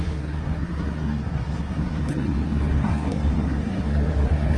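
Low, steady rumble of a Ram 1500 pickup's engine idling.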